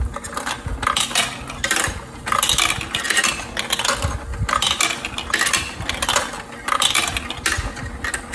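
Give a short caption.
Plastic marbles clattering and rolling through a building-block marble run: a dense run of irregular clicks and knocks as they drop along plastic tracks, ride up a spiral lift tower and spin around a plastic bowl.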